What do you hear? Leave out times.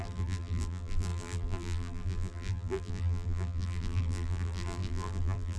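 Newborn puppies suckling at their mother's teats: many soft clicks and smacks.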